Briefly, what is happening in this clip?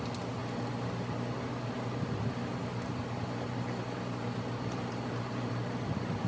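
Steady mechanical hum, with a few faint, scattered clicks of hand tools working fasteners in a car's wheel well.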